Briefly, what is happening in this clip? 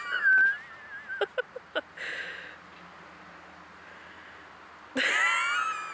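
A person close by laughing hard in two fits: a high, wavering laugh that breaks into a few short 'ha' pulses, with a breathy inhale after the first fit.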